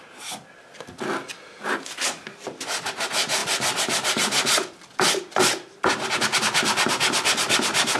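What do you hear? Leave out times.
Hand sanding with 120-grit sandpaper on a block, rubbing quick back-and-forth strokes over a 3D-printed pattern coated in high-build filler primer. The strokes come in several runs with short pauses between them.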